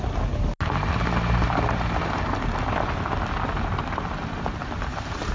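A steady crackle of small stones under slowly rolling car tyres on a gravel road, over a low rumble.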